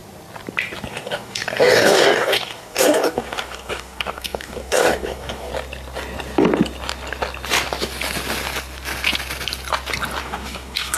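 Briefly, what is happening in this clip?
Close-miked eating sounds of beef bone marrow being sucked out of sauce-coated bone sections: wet chewing and lip smacks, with several louder sucking slurps.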